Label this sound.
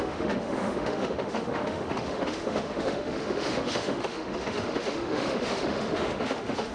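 steam train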